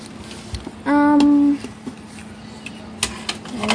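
A child's voice holding one steady note for under a second, about a second in, with a click in the middle of it. Light taps follow, and a short falling vocal sound comes just before the end, over a faint steady low hum.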